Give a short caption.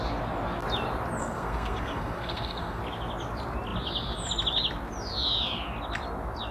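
Small songbirds at a winter feeder chirping and calling, many short high chirps in quick succession, over a steady low hum.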